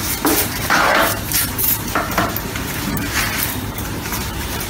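Light clicks and rubbing of hard plastic as the main unit of an OKM EXP 6000 ground scanner is handled and its parts fitted: a few short clicks in the first two seconds, then only a faint low hum.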